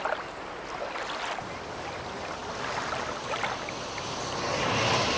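Waterfront ambience: a steady wash of water and wind, swelling near the end as street traffic noise comes in.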